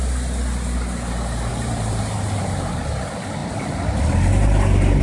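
A car's engine running as it drives up the road toward the listener, growing louder near the end.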